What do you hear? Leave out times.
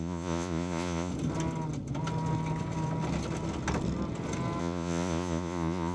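VW Polo 1.4 16V four-cylinder rally engine running hard under load, heard from inside the cabin.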